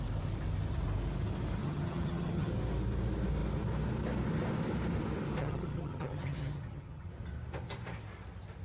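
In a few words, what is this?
garbage truck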